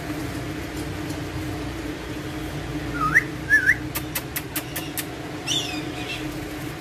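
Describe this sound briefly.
Alexandrine parakeets calling: many short rising whistles, chirps and squawks, with sharp clicks and crackles of their beaks working a twig.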